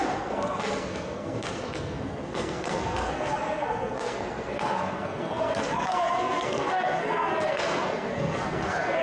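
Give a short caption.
Inline hockey game in an indoor rink: indistinct voices and shouts of spectators and players throughout, with repeated sharp clacks and thuds of sticks and puck against each other and the boards.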